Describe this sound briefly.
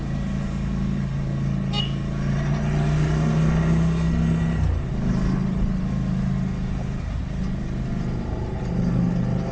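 Ducati Monster 797+ air-cooled L-twin engine running under way.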